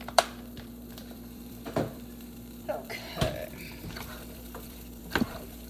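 A spoon stirring stew in a metal cooking pot, knocking sharply against the pot several times over a steady low hum.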